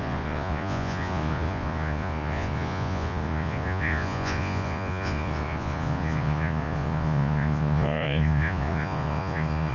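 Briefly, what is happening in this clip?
Steady city street noise of passing traffic.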